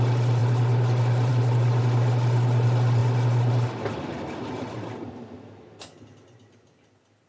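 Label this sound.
washing machine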